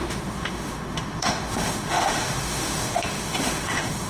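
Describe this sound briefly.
Scattered small plastic clicks and taps as gloved hands handle and open a plastic housing with wiring and a circuit board inside.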